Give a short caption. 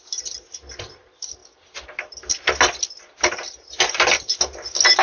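A bunch of keys jangling close to the microphone in short rattling bursts.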